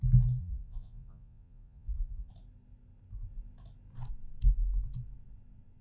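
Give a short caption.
Computer mouse and keyboard clicks, scattered and irregular, from someone working at a computer.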